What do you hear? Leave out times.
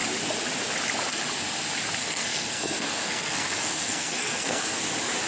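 Steady rush of running water from a small waterfall and the shallow stream flowing over gravel below it, with a few faint trickles and ticks.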